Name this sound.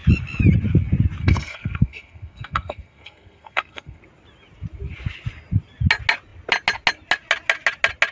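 spoon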